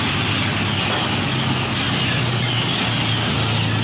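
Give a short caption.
Outdoor ambience.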